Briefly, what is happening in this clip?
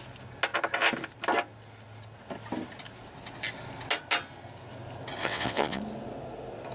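Scattered metal clinks and knocks, some in quick clusters, as a steel idler pulley, its bracket and bolt are handled and set in place on a riding mower's deck, over a faint steady low hum.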